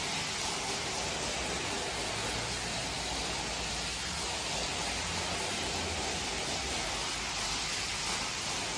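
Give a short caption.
Water jet from a hose nozzle spraying onto a soapy, foam-covered rug.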